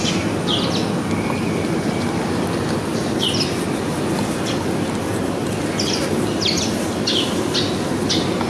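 Small birds chirping: short, high, falling chirps, several of them, bunched near the start and again in the second half, over a steady low background noise.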